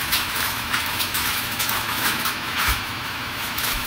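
Thin black plastic bag crinkling and rustling as hands rummage through it, in faint, irregular crackles.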